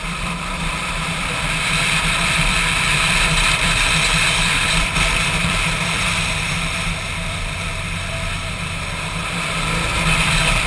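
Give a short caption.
Motorcycle engine running while riding, with road and wind noise, recorded by a camera mounted on the bike.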